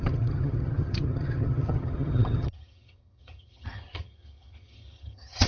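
Car cabin road noise, a steady low rumble, that cuts off abruptly after under three seconds; then a quiet room with faint rustles and clicks and one louder rustle near the end.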